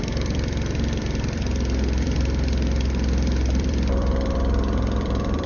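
A motorboat engine runs steadily with a low, even rumble. It cuts in suddenly right at the start.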